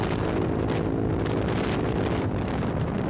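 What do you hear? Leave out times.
Heavy wind noise on the microphone of a small motorcycle riding at speed, with the engine's steady hum underneath.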